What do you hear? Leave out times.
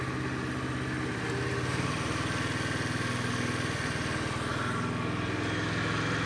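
Honda Dio Cesta AF62 scooter's small single-cylinder engine idling steadily.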